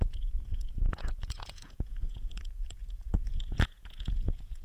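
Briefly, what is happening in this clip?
Handling noise picked up by a Water Wolf underwater camera on a surfcasting line.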